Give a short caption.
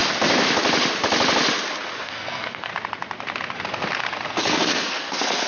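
Automatic gunfire in long, rapid bursts.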